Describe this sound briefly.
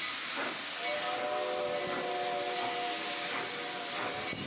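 Steam locomotive venting steam from its cylinders in a loud hiss.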